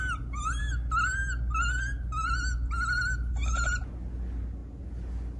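A small pet creature squeaking: a run of about eight short, high, pitched squeaks, each bending up and down, about two a second, stopping a little after three and a half seconds in.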